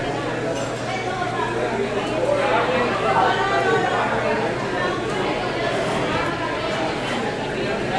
Cl., Medellín, Antioquia, Colombia - Ambiente Zona Comidas Facultad Ingenierias | wallas
Descripción: Zona de comidas de la Facultad de Ingenieras de la Universidad de Medellín.
Sonido tónico: personas hablando, platos, cubiertos y sillas siendo arrastradas.
Señal sonora: avión pasando y fuente.
Técnica: Zoom H6 & XY
Alejandra Flórez, Alejandra Giraldo, Mariantonia Mejía, Miguel Cartagena, Santiago Madera.